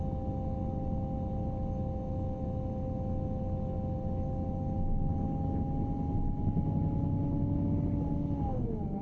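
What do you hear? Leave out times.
2014 MAN Lion's City CNG city bus heard from inside while under way: its natural-gas straight-six engine and ZF Ecolife six-speed automatic gearbox whine rising in pitch as the bus accelerates.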